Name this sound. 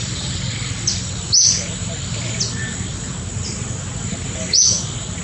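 bird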